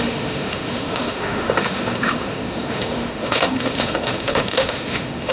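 Plastic clicks and snaps from the replacement keyboard deck of an ASUS C202S Chromebook as it is set onto the base and pressed down into place. Scattered single clicks come first, then the loudest snap about three and a half seconds in and a quick run of clicks after it.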